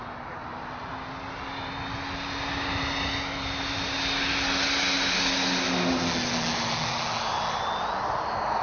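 Twin engines and propellers of an ASM F7F Tigercat radio-control model plane making a low fly-by. The drone grows to its loudest about five seconds in, then drops in pitch as the plane passes and pulls away.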